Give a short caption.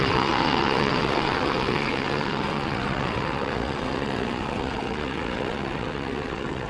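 Airbus NH90 military helicopter in flight: the steady sound of its main rotor and twin turbines, gradually fading away.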